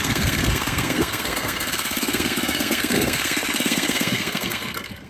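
PHATMOTO Rover's 79cc four-stroke single-cylinder engine idling with a rapid, even beat. The engine sound cuts off about four and a half seconds in, followed by a low thump.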